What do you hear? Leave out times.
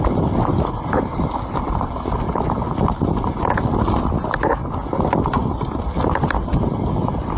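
YT Capra mountain bike riding fast down a dirt forest trail: tyres rumbling over dirt and roots, with frequent irregular knocks and clatter from the bike over bumps. The sound is muffled, with little treble.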